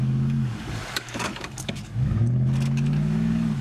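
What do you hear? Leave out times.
Dodge Ram pickup's engine running.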